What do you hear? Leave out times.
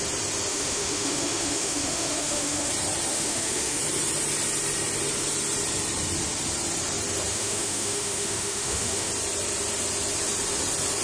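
BTALI BT 2200 HPW electric pressure washer running steadily, its induction motor and pump humming under the hiss of the high-pressure water jet spraying against a motorcycle.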